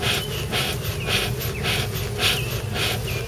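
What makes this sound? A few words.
bee smoker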